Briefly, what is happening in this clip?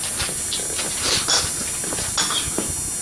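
Steady tape hiss under scattered clicks, knocks and crunches of footsteps and handling on debris.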